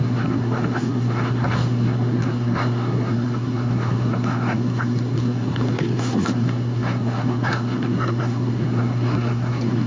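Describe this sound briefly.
Fountain pen nib writing upside down (reverse writing) on paper: faint, intermittent scratching of the strokes, with a few light ticks, over a steady low hum.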